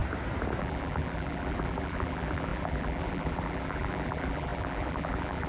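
Water dripping and pattering irregularly around snow-laden trees, a few distinct drops a second over a steady soft hiss.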